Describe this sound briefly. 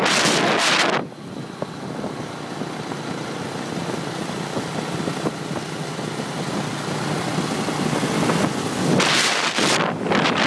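Wind rushing over a microphone while riding along a road beside a motor scooter, with steady engine and tyre noise underneath.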